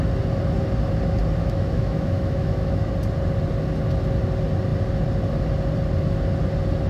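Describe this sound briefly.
Jet airliner cabin noise in flight on descent: a loud, steady rush of engine and airflow noise, with two steady hums running through it.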